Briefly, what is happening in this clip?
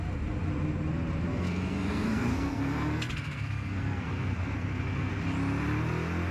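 BMW M race car's engine at full throttle on track, its note climbing in a series of long rising sweeps as the car accelerates through the gears.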